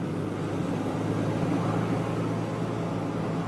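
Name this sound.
vehicle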